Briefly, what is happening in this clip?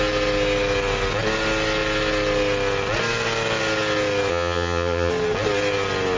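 Aprilia RSV4 V4 engine through an Akrapovič Evolution Line full exhaust with carbon silencer: two sharp throttle blips.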